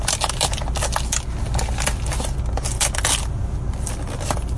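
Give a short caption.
Small cardboard blind boxes of Funko Mystery Minis being handled, shaken and opened: an irregular string of sharp clicks, taps and rattles. A steady low hum runs underneath.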